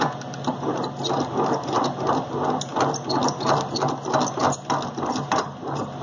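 Homemade plywood vise being cranked by hand, its threaded steel rod turning through the jaw hardware: a fast, uneven run of small clicks and rubs.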